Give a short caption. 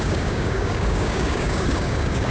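Wind buffeting the microphone with a steady low rumble, over small waves washing against a rocky shoreline.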